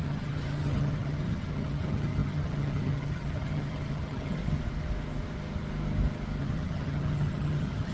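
Electric fan running: a steady low motor hum with an even airy hiss and a fluctuating low rumble beneath.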